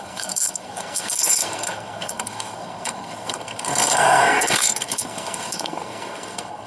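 A bunch of keys on a keyring jangling and clinking while the right key is sorted out, with a louder rattle about three and a half seconds in that ends in a sharp click.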